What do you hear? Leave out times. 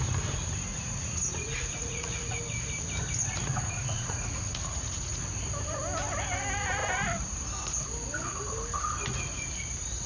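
Chickens clucking and a rooster crowing several times, over a steady high-pitched insect drone.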